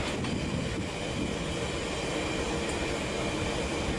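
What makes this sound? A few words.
diesel locomotive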